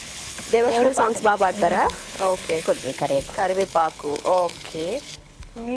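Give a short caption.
Food frying in oil in a pan on a gas stove, a steady sizzle while it is stirred with a spatula.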